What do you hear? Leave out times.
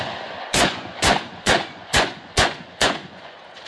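Shotgun fired in a fast string.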